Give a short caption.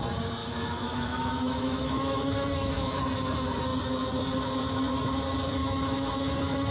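E-Ride Pro SS electric bike's motor whining steadily under way, its pitch sagging and rising a little as the speed changes, over a low rumble of wind on the microphone.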